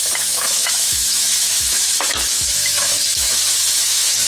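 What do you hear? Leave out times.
Diced carrots, celery and onion sizzling as they sauté in a hot frying pan, stirred with a spatula.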